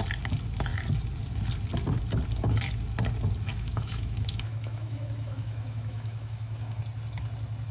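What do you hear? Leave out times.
Zucchini and chicken patties frying in oil in a pan, a steady sizzle.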